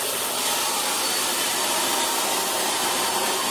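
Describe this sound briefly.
Buildskill BPS1100 650 W HVLP paint sprayer running steadily, its turbine blowing air through the hand-held spray gun as it sprays paint onto a wall. It is an even blower noise with a faint high tone.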